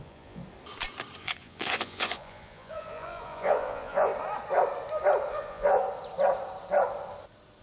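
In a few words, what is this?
dog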